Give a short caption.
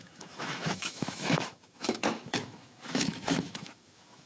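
Handling noise.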